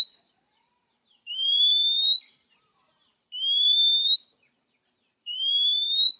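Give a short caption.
Oriental magpie-robin (kacer) giving its typical rising whistle call again and again, the call it uses to challenge a rival.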